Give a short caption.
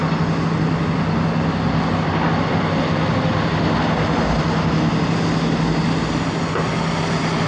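Demolition excavator's Isuzu six-cylinder diesel and hydraulics running steadily with a constant hum while the machine slews and works its long demolition arm.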